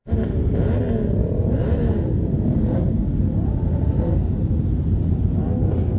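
Many motorcycle engines running together, a dense steady rumble with several engines revving so that pitches rise and fall over it.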